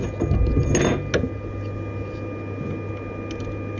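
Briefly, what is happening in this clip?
Small metal clicks and a brief rattle of an Allen key working the 3 mm screws on a 3D printer's print head.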